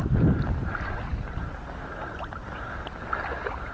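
Kayak being paddled: the paddle blade dipping and dripping in the water, a little louder in the first second, over a low rumble of wind on the microphone.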